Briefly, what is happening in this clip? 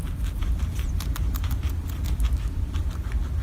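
Two guinea pigs biting and chewing crisp lettuce leaves.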